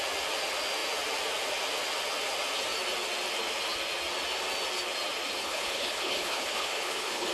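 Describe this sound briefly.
Small DeWalt jobsite table saw running steadily with a constant whine, while pine 2x4 boards are fed through its blade to cut a shallow quarter-inch-deep groove.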